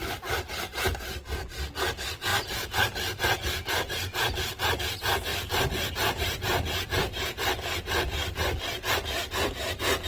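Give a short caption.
Handsaw cutting through a 5×10 cm timber board by hand.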